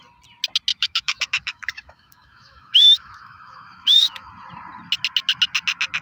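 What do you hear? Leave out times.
Black francolin calling.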